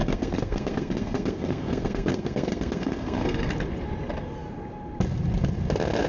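Starmine fireworks display: a rapid string of launches and shell bursts popping several times a second, thinning out about three and a half seconds in. A brief steady whistle follows, then two sharp bangs about half a second apart and a lingering crackle near the end.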